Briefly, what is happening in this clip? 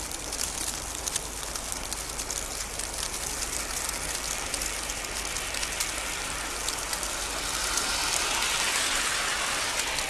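Steady snowfall ambience: a constant hiss with fine scattered ticks and a low rumble underneath.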